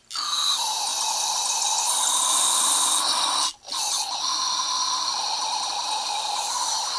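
Fuel running into the pony motor's sediment bowl as the fuel is turned back on: a steady hiss that breaks off for a moment about four seconds in.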